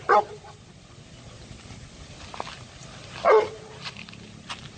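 Dog barking: two barks right at the start and a single bark about three and a half seconds in.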